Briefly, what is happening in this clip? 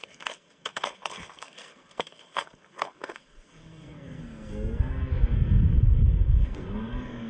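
A quick run of sharp clicks and taps as small fishing gear is handled at a plastic tackle box.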